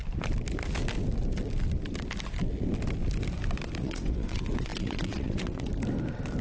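Boots crunching in footsteps over frozen gravel and mud with thin ice, many short irregular crunches, over a steady low rumble.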